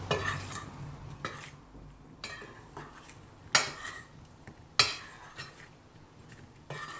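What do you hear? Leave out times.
Metal spoon clinking and scraping against a small stainless steel bowl as cubes of spice-coated paneer are stirred and tossed: irregular separate clinks, a few of them sharper and louder.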